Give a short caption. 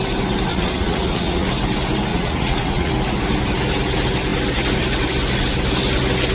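Heavy rain falling, a steady hiss, with a steady low mechanical hum underneath.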